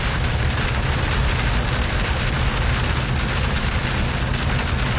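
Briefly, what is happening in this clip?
Rain falling on a moving car's windshield and body, heard from inside the cabin over a steady low drone of engine and tyres on the wet road.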